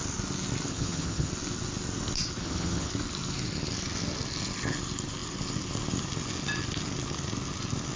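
Chicken pieces sizzling steadily in olive oil and marinade in a clay tagine over low heat, the liquid just coming to a simmer. A few sharp clicks sound over it, the loudest about two and a half seconds in.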